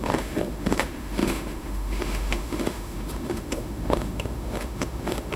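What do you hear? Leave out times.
A person biting into a slice of Turkish pide.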